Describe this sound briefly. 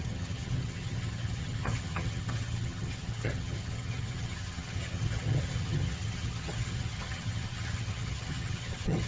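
Corned beef with onions and garlic sizzling steadily in a frying pan, with a handful of short sharp taps as a wooden spatula stirs it and knocks the pan, over a steady low hum.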